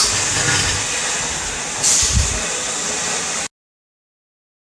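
Handling noise from a camera being carried: a sharp click just after the start, then a rustle and a dull thump about two seconds in, over a steady hiss. The sound then cuts off to dead silence where the recording breaks between takes.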